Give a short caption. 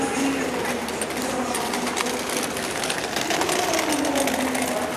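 City street noise outside a church: people's voices and passing traffic, with pitches that slide downward as things go by, over a wash of short clicks and knocks.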